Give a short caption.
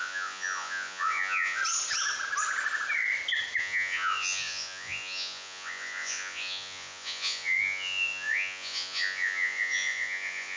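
Many small birds chirping and trilling without a break, their calls overlapping, with quick rapid trills and sharp upward and downward pitch sweeps.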